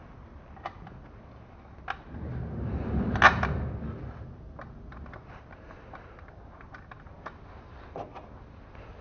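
Scattered light clicks and taps of tools and bolts as the bolts of a car engine's timing-belt cover are screwed in by hand, with a rustling swell and one sharp clack about three seconds in.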